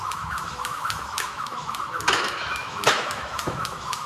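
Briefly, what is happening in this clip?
Jump rope skipping, the rope ticking on the floor in a fast, even rhythm.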